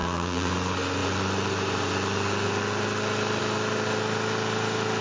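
Engine of a lifted off-road 4x4 truck running at steady revs, its pitch creeping up slightly partway through.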